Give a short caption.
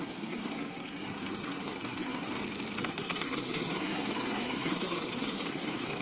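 3W-85 two-stroke gasoline engine of a giant-scale RC P-51 Mustang, fitted with a Keleo exhaust, running on a ground test.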